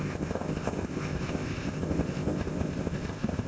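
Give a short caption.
Pond aerator running, churning the water: a loud steady rush of splashing water with a rough low rumble.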